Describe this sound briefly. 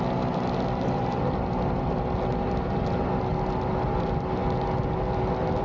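Mini jet boat's supercharged engine running steadily under way, with water rushing along the hull.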